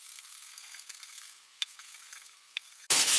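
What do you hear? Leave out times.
Maple guitar neck being hand-sanded with sandpaper.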